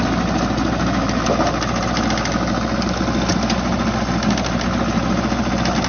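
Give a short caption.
Small tractor's engine running steadily while driving a rear-mounted PTO rotary tiller through soil.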